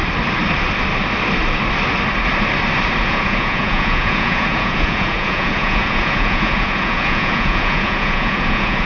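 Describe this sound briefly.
Steady rush of wind on the microphone mixed with the rumble of tyres rolling over a loose gravel road during a fast downhill run.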